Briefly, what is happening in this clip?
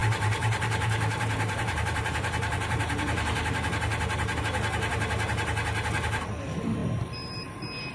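Laser engraving machine raster-engraving at high speed.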